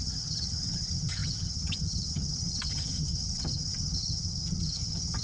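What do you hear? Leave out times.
A steady, high chorus of insects with a regular pulse to it. Scattered clicks and low knocks from rod and reel handling on the boat deck come through it.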